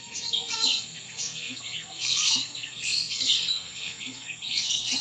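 Birds chirping in the background: irregular clusters of short, high-pitched chirps.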